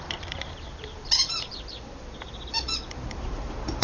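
A Cavalier King Charles Spaniel puppy gives two short, high-pitched whines about a second and a half apart. A few light clicks are also heard.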